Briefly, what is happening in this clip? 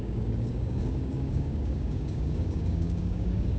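LVS-86K articulated tram heard from inside while under way: a steady loud rumble of the wheels and running gear on the rails.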